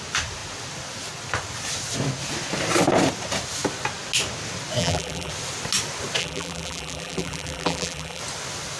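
Scattered sharp clicks and small knocks as the power cord and plug of a coconut-shell lamp are handled on a workbench, with a louder cluster of knocks and a brief scrape about a third of the way in.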